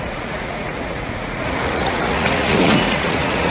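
A steady rushing noise that gets a little louder about one and a half seconds in, with one short, louder whoosh about two and a half seconds in.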